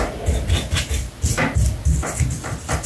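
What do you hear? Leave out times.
Paintbrush dabbing and stroking paint remover onto a rusty steel pipe wrench.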